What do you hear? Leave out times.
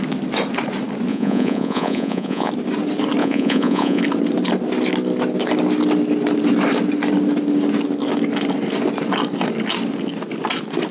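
Close-miked mouth sounds of a person eating soy-sauce chicken thigh and rice by hand: steady chewing with frequent wet clicks and smacks.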